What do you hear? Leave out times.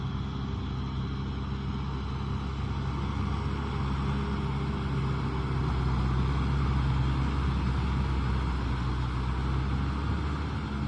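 Kubota M6040SU tractor's diesel engine running steadily under load while it drives a rotavator through flooded paddy mud.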